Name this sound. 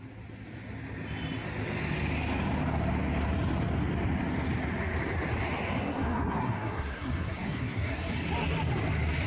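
vehicle engine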